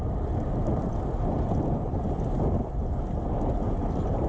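Loud, steady low rumbling noise, like wind buffeting the microphone.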